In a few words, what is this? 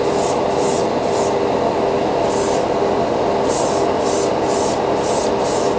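airbrush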